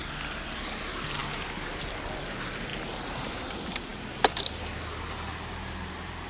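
Steady outdoor rushing noise with a low steady hum beneath it, and one sharp click about four seconds in.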